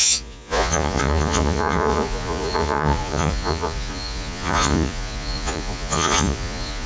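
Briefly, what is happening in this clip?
Portable band saw cutting into a steel round bar clamped in a bench vise.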